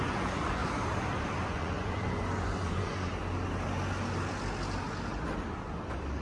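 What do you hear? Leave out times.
Road traffic noise.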